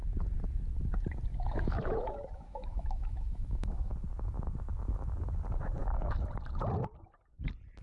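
Muffled water sloshing and gurgling heard through an action camera's housing held underwater, with many small knocks. It drops out briefly near the end as the camera comes out of the water, then a loud yell.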